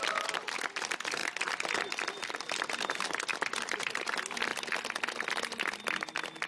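Audience applauding: many hands clapping densely and irregularly.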